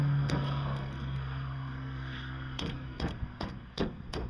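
Meat cleaver chopping through the rib bones of a buffalo fish on a wooden board: two sharp chops near the start, then a quicker run of about five chops in the last two seconds, breaking the ribs up toward the head.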